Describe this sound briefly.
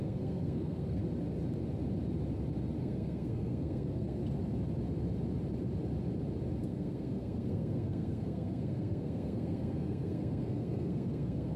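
Jet airliner cabin noise heard from a window seat over the wing: the engines and airflow make a steady, deep rush that does not change.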